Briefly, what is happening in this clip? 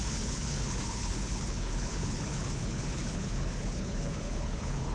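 A steady rush of water and a low rumble from a log flume ride's boat travelling along its water channel, with a strong hiss.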